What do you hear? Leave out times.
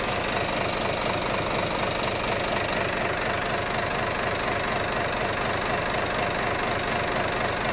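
Sinotruk six-cylinder diesel engine running steadily with its valve covers off, the rocker arms and valves giving a fast, even clatter over the engine's running note.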